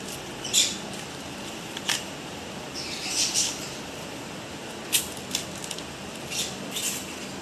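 Dry corn husks and silk tearing and rustling as they are stripped off a fresh cob by hand, in short crackly bursts every second or so. A few short high squeaks from pet conures, the clearest near the end.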